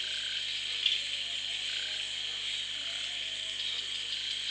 Koforidua, Ghana - Suburban Ghana Soundscapes 4: the Pond
A part of field recordings for soundscape ecology research and exhibition.
Rhythms and variations of vocal intensities of species in sound. Hum in sound comes from high tension cables running near the pond.
Recording format: Binaural.
Recording gear: Soundman OKM II into ZOOM F4.
Date: 22.04.2022.
Time: Between 00 and 5 AM.